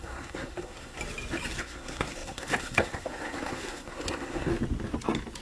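Handling noise from dolls being picked up and set down on a tabletop: scattered light clicks and taps with soft rustling, and a sharper click about two seconds in and again at about three seconds.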